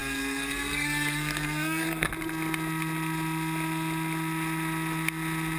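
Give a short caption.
Electric motor and propeller of a Multiplex Cularis RC sailplane, heard from its onboard camera.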